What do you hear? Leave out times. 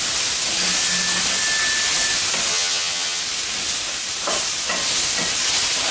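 Food sizzling steadily in a hot pot on a stovetop.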